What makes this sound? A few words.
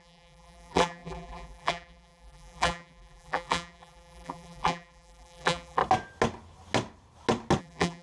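dishwasher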